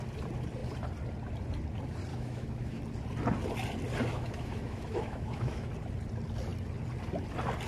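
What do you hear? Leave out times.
Seawater lapping and splashing against a small boat's hull, with occasional sharper splashes, over a steady low engine hum.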